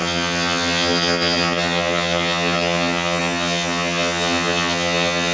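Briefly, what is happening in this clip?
Fendt 716 tractor's six-cylinder diesel engine running steadily under load as it pulls a four-furrow reversible mouldboard plough through the soil.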